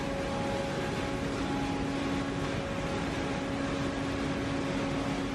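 Steady drone of cotton gin machinery running, a constant wash of noise with a steady low hum on top.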